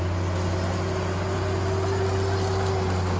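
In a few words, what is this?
diesel engine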